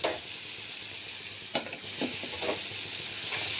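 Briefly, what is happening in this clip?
Boiled bitter gourd peels and chana dal sizzling in a pan of onion-tomato masala as they are stirred in: a steady sizzle.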